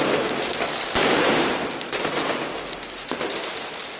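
Fireworks going off: one loud, sharp firecracker bang about a second in and two lighter bangs later, over a steady hiss.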